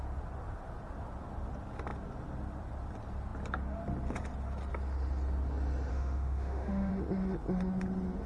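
A few light clicks and rustles of paper cards and plastic packaging being handled, over a steady low rumble that swells in the middle.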